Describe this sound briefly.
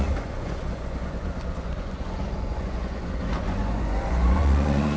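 Honda CBR600RR's inline-four engine pulling the bike along at low speed. Its pitch rises in several short bursts of throttle and falls back between them.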